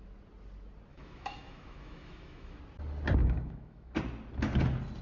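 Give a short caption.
A few sharp clicks.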